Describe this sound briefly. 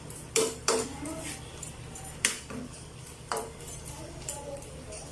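Metal spatula scraping and knocking against a steel wok as shrimp in sauce are stirred.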